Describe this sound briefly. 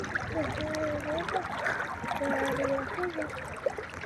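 Steady moving and trickling of shallow river water, with faint voices now and then.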